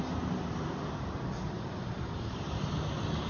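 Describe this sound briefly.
School buses pulling away and driving through an intersection, their engines running steadily amid road traffic noise.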